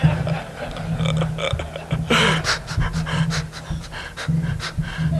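A man laughing breathily into a microphone, in short irregular breaths.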